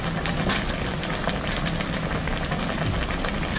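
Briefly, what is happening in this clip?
Hot pot broth boiling steadily in a large steel pot: an even bubbling hiss with faint small crackles.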